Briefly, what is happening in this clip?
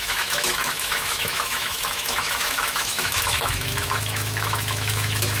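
Battered squid rings deep-frying in hot oil: a steady crackling sizzle.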